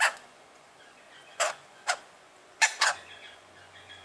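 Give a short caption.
Rainbow lorikeet chattering softly.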